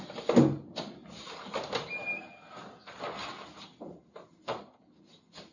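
Papers and folders rustling and being shuffled while someone searches through a desk's cubbyholes, with scattered knocks and clicks of things being moved and a brief high squeak about one and a half seconds in.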